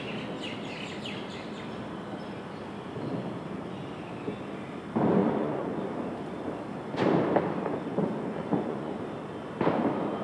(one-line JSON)
{"title": "Rao Tularam Marg, West End Colony, Block C, Vasant Vihar, New Delhi, Delhi, India - 16 Concrete Fall", "date": "2016-02-18 10:13:00", "description": "Recording of a distant motorway construction sounds.", "latitude": "28.57", "longitude": "77.16", "altitude": "243", "timezone": "Asia/Kolkata"}